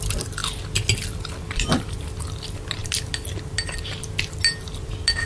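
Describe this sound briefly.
Close-miked eating sounds: chewing dim sum, with many sharp clicks of chopsticks against a porcelain bowl and plate.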